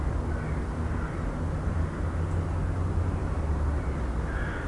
Seraing, Belgique - The coke plant
In the very old power plant of the Seraing coke plant, recorder left alone at the window, with crows discussing and far noises of the Shanks factory (located west). This power plant is collapsed and abandoned since a very long time. Crows like this kind of quiet place.